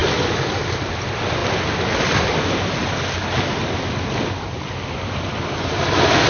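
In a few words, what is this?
waves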